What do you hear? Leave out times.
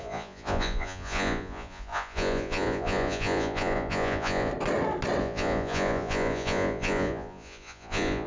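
Hand hammer striking a steel cold chisel to chip a hole in a plastered masonry wall.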